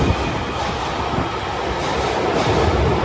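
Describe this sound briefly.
Osaka Metro Sakaisuji Line 66-series subway train pulling out of an underground station and accelerating past. Its motor whine rises in pitch over a steady rumble of wheels on rail.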